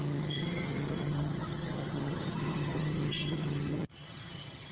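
Road traffic with a vehicle engine running close by and horns tooting now and then. About four seconds in, the sound cuts suddenly to quieter street noise.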